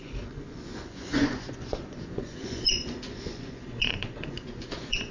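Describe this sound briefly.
Marker pen squeaking on a whiteboard while lines are drawn: about four short high squeaks with lighter scratchy ticks between them.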